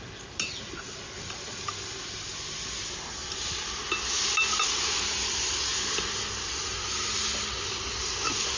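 Food frying in oil in a pan, with a steady sizzle that grows louder about halfway through. A metal spoon stirs and clicks sharply against the pan a few times.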